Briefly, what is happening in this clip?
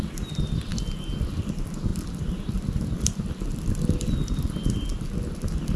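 Wood fire burning with a low steady rumble and scattered sharp crackles and pops. A bird repeats a two-note whistle.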